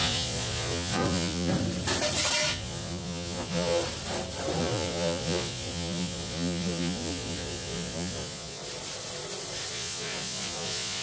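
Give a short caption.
Water spraying from a garden hose onto a truck's steel cargo bed, a steady hiss. A few sharp knocks break in.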